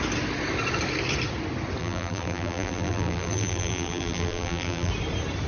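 City street ambience beside a busy boulevard: a steady rumble of passing road traffic, with a brief louder rush about half a second in.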